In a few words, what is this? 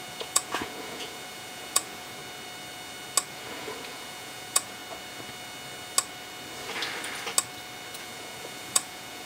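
fire alarm strobe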